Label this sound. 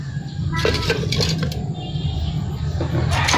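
rooster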